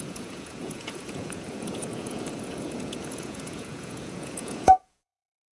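Light rain pattering on the water and boat over a low steady rush. About four and a half seconds in comes one sharp, loud hit with a short ringing tone, and the sound then cuts to dead silence.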